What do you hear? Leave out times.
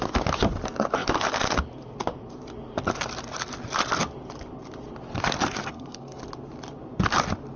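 Foil-wrapped 2015 Topps Chrome football card packs crinkling and rustling, with tearing, as a hobby box is opened and its packs are pulled out and stacked.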